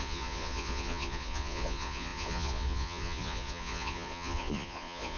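Sea water lapping and trickling against a small fishing boat, with scattered small clicks.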